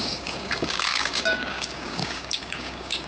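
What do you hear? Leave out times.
Crisp fuchka (pani puri) shells crunching as they are cracked open with the fingers and chewed: a run of irregular crunches and crackles, heard close up.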